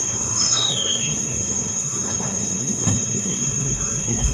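Steady high-pitched insect drone of tropical forest cicadas or crickets, with a couple of short falling bird whistles about a second in.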